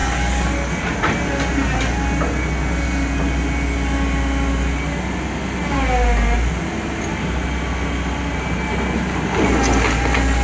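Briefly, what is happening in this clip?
Crawler excavator working: its diesel engine runs steadily while the hydraulic whine sags and recovers in pitch a few times under load, with scattered knocks and scraping as the bucket digs through wet mud and rubble.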